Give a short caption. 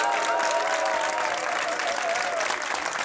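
Theatre audience applauding, with a few voices calling out over the clapping.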